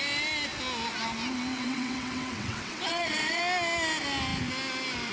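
A man singing unaccompanied, drawn-out phrases with heavy vibrato, over the steady rush of a river.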